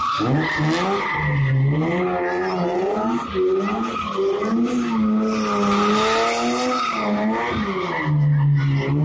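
Rally car's engine revving hard, its pitch rising and falling again and again, under a steady high tyre squeal as the car slides sideways.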